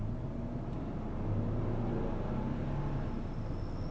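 Low, steady rumble of a car driving, heard from inside the cabin.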